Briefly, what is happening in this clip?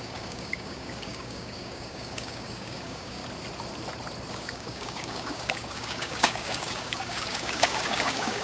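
River water lapping and splashing against the bank.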